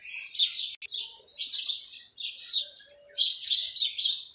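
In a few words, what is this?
birds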